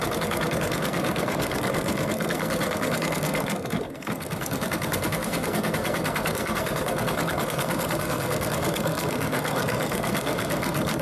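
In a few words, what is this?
embroidery machine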